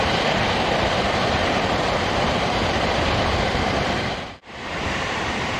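Water from the Naruko Dam sudare release pouring down the dam face and rushing into the basin below: a loud, steady rush. About four and a half seconds in it cuts out for a moment and comes back a little quieter.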